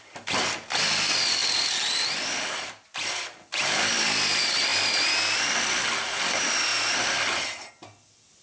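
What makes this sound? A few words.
drill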